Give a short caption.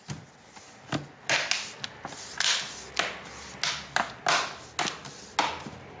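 Plastic bottom cover of an HP Pavilion Power 15 laptop being pressed down along its edge, its clips snapping into place in a string of irregular clicks and crunches.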